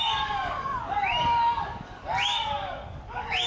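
High-pitched shouts of encouragement from people at the poolside for the swimmers, repeated about once a second.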